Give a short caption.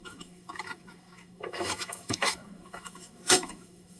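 Light scratching and rubbing of a pipe cleaner scrubbing dirt out of a sewing machine's shuttle area.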